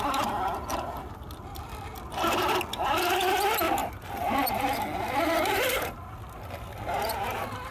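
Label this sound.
RC car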